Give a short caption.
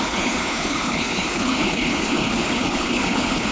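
Twin-engine turboprop airliner running its engines while parked on the ground.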